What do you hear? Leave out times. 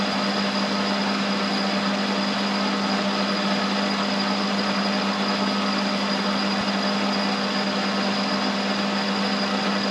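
Metal lathe running steadily with a constant hum, spindle and chuck spinning while it takes a light finishing pass on a soft metal bar held between chuck and live center.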